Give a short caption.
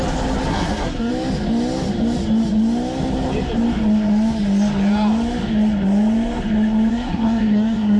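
A rear-wheel-drive car doing skids: the engine is held at high revs with the throttle worked up and down, so the note keeps wavering, while the rear tyres spin.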